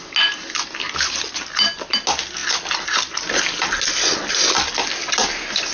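Close-miked eating sounds: irregular wet smacks and clicks of chewing and of fingers working rice in a metal karahi, with occasional light clinks of pans and dishes.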